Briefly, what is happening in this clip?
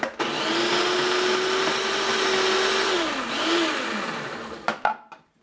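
Electric food processor grinding cauliflower into rice, its motor running in pulses.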